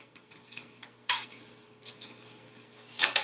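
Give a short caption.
Paper envelopes and letters being handled, opened and pulled out, rustling and crinkling in irregular bursts, over a faint steady hum.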